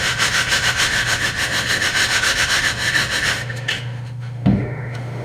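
Bristle magazine brush scrubbed rapidly back and forth inside an empty polymer Amend2 AICS rifle magazine body, in quick even strokes that stop a little under four seconds in. A light click and a soft knock follow as things are set down.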